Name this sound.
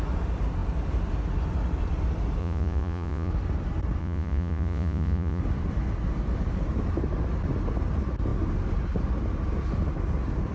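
car interior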